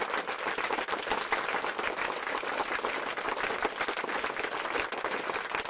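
A crowd applauding: dense, even clapping at a steady level.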